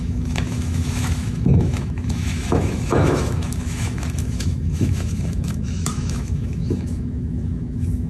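Handling noise as a fishnet stocking and bow are worked over a mannequin leg: fabric rubbing and rustling, two sharp knocks about a second and a half apart, and a short rustle near the end, over a faint steady hum.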